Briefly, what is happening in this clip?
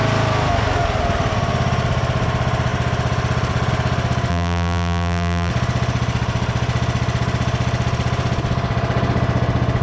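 Craftsman lawn tractor's engine running on a replacement Walbro carburetor while the carburetor is adjusted with a screwdriver.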